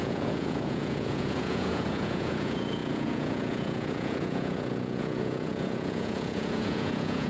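Motorcycle riding through traffic: steady wind noise over the microphone mixed with the engine running.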